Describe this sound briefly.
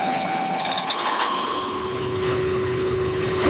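Workshop machinery running.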